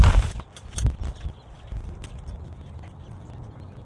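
Garden hoe striking and scraping loose soil: a dull thud and scrape at the start and another hit about a second in, then only faint light clicks.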